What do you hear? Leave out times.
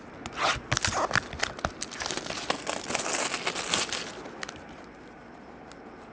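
Hands opening trading-card box packaging, with rustling and crinkling of wrapper and cardboard and light clicks and taps against the table.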